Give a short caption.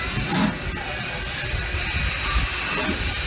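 Steam locomotive hissing steadily over a low rumble as it eases back to couple onto the coaches after a missed coupling.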